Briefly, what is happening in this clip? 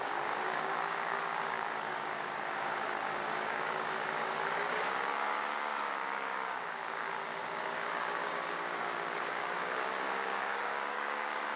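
Paramotor engine and propeller running steadily close by, heard from the pilot's seat during low flight.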